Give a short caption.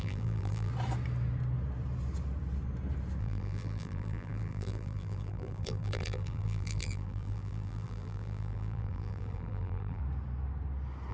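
A vehicle engine idling with a steady low hum, and several sharp plastic clicks as a 9006 headlight bulb is twisted out of its housing and unplugged from its connector.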